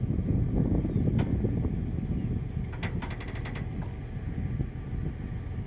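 Excavator's diesel engine running steadily in a low rumble, with a few sharp metallic clicks and a quick rattle of ticks about halfway through.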